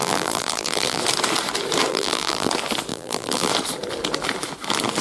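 Clear plastic zip-lock bags crinkling and rustling as they are handled and shuffled, a continuous irregular crackle.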